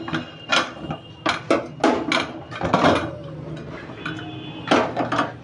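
Aluminium Tempo pressure cooker lid being turned free and lifted off: a string of irregular metal clanks and clinks, some ringing briefly.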